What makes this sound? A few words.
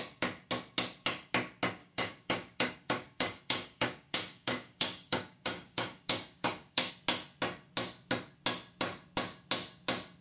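hammer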